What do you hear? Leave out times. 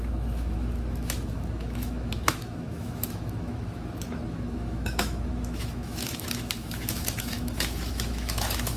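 Brown kraft paper crinkling and rustling in quick, irregular crackles as it is unfolded from around a loaf of bread, over a steady low hum.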